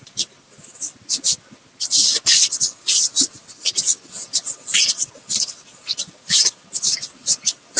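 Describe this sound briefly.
Gypsy Queen baseball cards being flicked through by hand one at a time and slid off a stack: a dense, irregular run of quick, soft papery flicks and clicks, busiest in a few stretches.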